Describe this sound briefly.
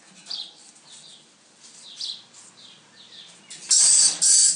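Dusky lory calling: short, shrill calls in runs of several.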